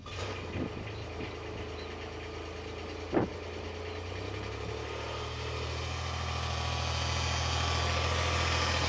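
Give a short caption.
Kubota RTV-X900 utility vehicle's three-cylinder diesel engine running as it drives up and pulls to a stop, getting louder as it comes close.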